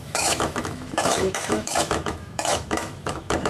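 Metal spoon stirring wet grated beetroot in a steel pan, scraping against the pan bottom in quick irregular strokes that start about half a second in.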